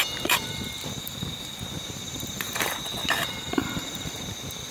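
A few light clinks and knocks as a frying pan is handled on a wire grill over a campfire, against a steady high insect trill.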